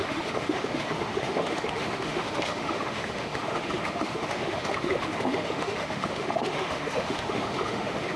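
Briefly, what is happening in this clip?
A brook flowing and babbling steadily, with a few brief louder splashes.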